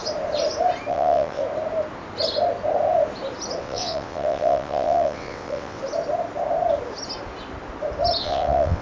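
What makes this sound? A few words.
dove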